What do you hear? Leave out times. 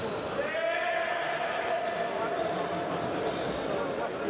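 Futsal ball being kicked and bouncing on a sports-hall floor during play, with the echo of a large hall.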